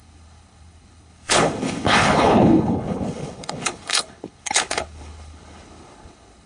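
A single shot from a Savage 10FP bolt-action rifle in .223 Remington, a sharp crack followed by a rolling echo that dies away over about two seconds. A couple of seconds later the bolt is worked, making a few sharp metallic clicks.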